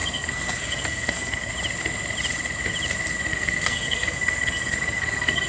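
Night insects: a steady high-pitched trill with short higher chirps repeating every second or so, over a low rumbling noise.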